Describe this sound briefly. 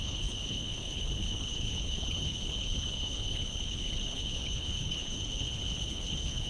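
Night insect chorus of crickets trilling in one continuous, steady high note, over a low background hiss.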